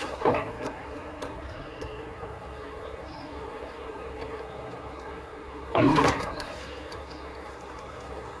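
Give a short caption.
Diesel excavator running steadily while its bucket strikes a concrete silo, giving repeated bangs and cracks of breaking concrete, in clusters.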